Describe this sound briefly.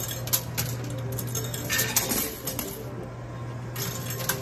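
Quarters dropping and clinking onto a coin pusher machine's playfield, metal coins chinking against each other in irregular sharp clicks, over a steady low hum.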